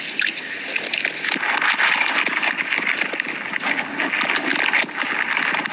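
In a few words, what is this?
water splashing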